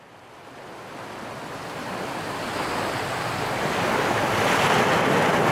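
Rushing noise of ocean surf, fading in from silence and growing steadily louder.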